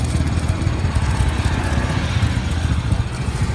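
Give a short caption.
Honda Win motorcycle's single-cylinder engine running as it is ridden, with wind noise on the microphone.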